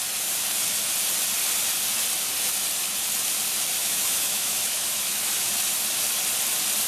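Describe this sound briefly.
Oyster mushrooms and vegetables sizzling in a stainless steel saucepan: a steady, even hiss that does not let up.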